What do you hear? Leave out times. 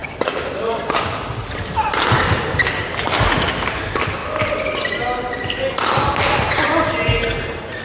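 Badminton play.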